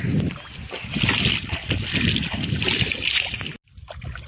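Lake water sloshing and splashing at a rocky shore, with wind rumbling on the microphone. There are louder splashy bursts about a second in and again around three seconds, and the sound drops out briefly near the end.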